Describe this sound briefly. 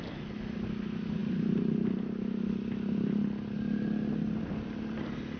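Motorcycle engine running on the move.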